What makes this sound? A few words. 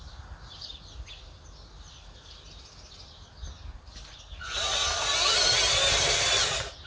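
RC truck motor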